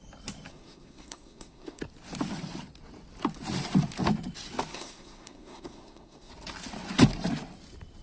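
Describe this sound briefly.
Nylon fishing netting rustling and scraping against a plastic bucket while a large giant snakehead is handled and worked into a net bag.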